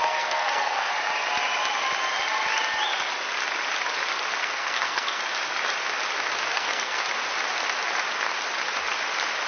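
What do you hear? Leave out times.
A large audience applauding in a long ovation, the clapping steady throughout, with voices rising above it now and then.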